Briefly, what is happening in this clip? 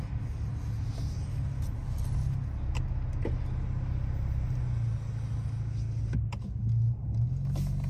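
Car engine running, heard from inside the cabin as a steady low rumble.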